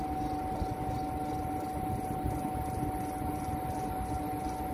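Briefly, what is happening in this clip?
Conveyor belt running over its troughing idlers and the tracker's tapered wing rollers: a steady mechanical rumble with a constant two-tone hum.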